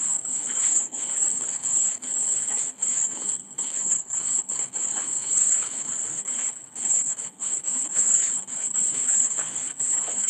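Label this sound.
cricket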